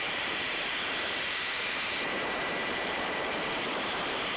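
Search-and-rescue helicopter hovering: loud, steady turbine and rotor noise with a thin, steady high whine, heard through the open cabin door.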